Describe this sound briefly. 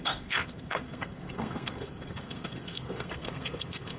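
Clinks and clicks of tableware during a meal.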